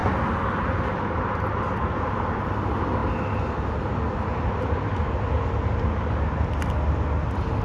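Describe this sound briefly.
Steady rumble of road traffic going by, with no single event standing out.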